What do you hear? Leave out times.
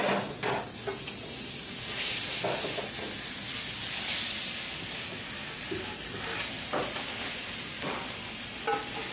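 Hamburger patties sizzling in a hot skillet of bacon grease while a metal spatula scrapes and clanks against the pan, lifting them out.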